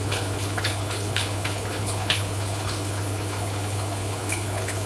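A cat eating from a bowl: faint, irregular small clicks and smacks of its mouth as it chews, a few every second.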